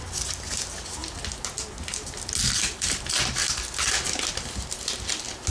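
A pack of baseball cards torn open by hand: the paper wrapper rips and crinkles in a run of quick crackles, loudest about two and a half seconds in.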